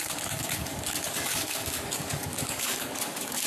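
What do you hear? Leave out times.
Plastic wrapper of a Cadbury Dairy Milk Silk bar crinkling and crackling in quick, irregular ticks as it is peeled open by hand.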